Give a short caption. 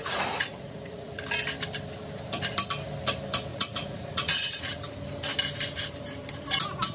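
Steel brick trowels clinking and clattering against each other and a metal sheet in quick clusters of sharp strikes as they are handled and dipped in a tub of black coating, over a faint steady hum.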